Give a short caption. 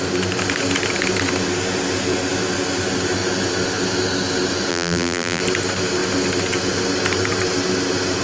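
Steady hum of a fume extractor fan on a repair bench. Over it come short runs of computer keyboard typing.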